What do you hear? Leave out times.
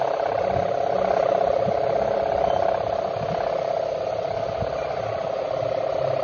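Sendaren, the humming bow on a 4-metre gapangan kite, droning steadily in the wind aloft: one continuous buzzing tone that swells and eases a little in loudness.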